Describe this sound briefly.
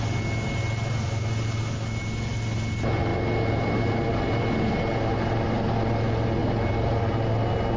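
Wildcat helicopter's twin turboshaft engines and rotors running steadily in a hover, heard from inside the cabin with the side door open. A loud low drone carries a steady high turbine whine.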